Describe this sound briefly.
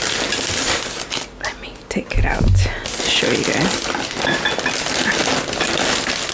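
Crinkling packaging handled close to the microphone, a run of dense crackles.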